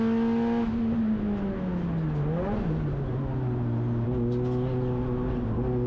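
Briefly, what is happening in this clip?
Nissan Silvia S15 race car's engine on a hard lap.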